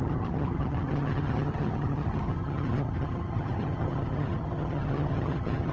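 BMW R1250GS boxer-twin engine running at a steady cruising speed in fourth gear, with road and wind noise.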